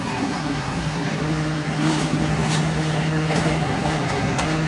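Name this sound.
freight train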